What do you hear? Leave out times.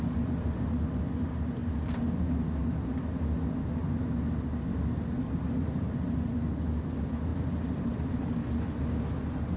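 Car driving on rain-wet city streets, heard from inside: a steady low rumble of engine and tyres with an even hiss of road noise.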